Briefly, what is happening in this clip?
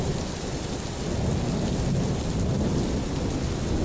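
Thunderstorm: rolling thunder rumbling over steady rain.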